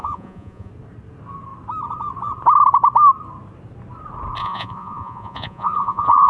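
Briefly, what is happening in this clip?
Zebra dove singing repeatedly.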